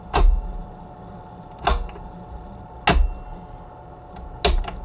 Sound effects > Other mechanisms, engines, machines
COMAv-Blue Snowball Microphone, CU Projector, Film, 8mm, Super 8, Switch, Toggle, Forward, Reverse Nicholas Judy TDC
Bell and Howell 8mm-Super 8 film projector forward-reverse switch toggling.
Blue-brand, Blue-Snowball, foley, forward, reverse